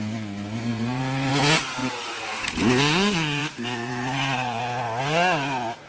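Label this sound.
dirt bike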